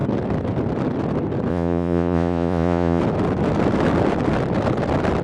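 Wind buffeting the microphone on an open boat deck: a steady low rushing noise without pauses.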